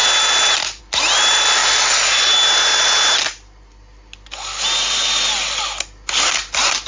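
DeWalt DCD999 brushless hammer drill running with no load in short trigger pulls: each time the motor spins up with a rising whine and then runs steadily. It stops about half a second in and runs again for about two seconds. After a pause comes a quieter, shorter run, then a quick series of sharp clicks, and a last run starts near the end.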